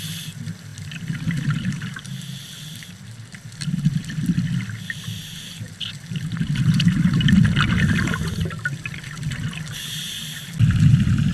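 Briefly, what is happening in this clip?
Scuba diver breathing through a regulator underwater: a short hiss on each inhale.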